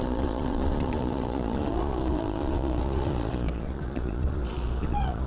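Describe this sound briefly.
Mercedes-Benz OC500LE bus under way.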